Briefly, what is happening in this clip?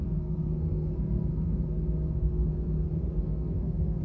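Steady cabin noise of an Airbus A321 taxiing: a low rumble with an even hum from its CFM56 turbofan engines running at taxi power.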